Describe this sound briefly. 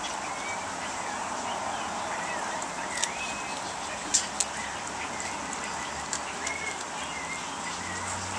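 Animal eating dry kibble from a stainless steel bowl: a few scattered sharp crunches or clinks over a steady hiss, with many short high chirps throughout.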